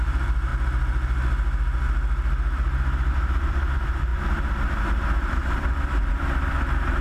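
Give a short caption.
Minimax ultralight aircraft in cruise flight: its engine and propeller droning steadily, heard from a camera on the wing, with a heavy low rumble of wind noise.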